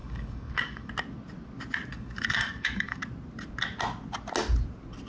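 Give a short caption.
Sigma 35 mm F1.4 DG lens and its plastic lens caps being handled, giving irregular small clicks and knocks.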